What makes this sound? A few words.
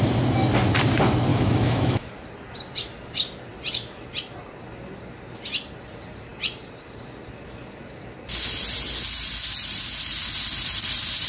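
frying meat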